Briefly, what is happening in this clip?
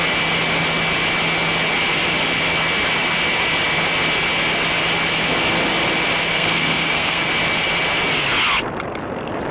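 Onboard sound of an electric RC glider's motor and propeller running under power: a loud steady high whine and low hum under heavy wind rush on the onboard microphone.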